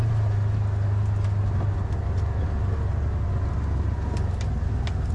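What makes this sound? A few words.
UTV engine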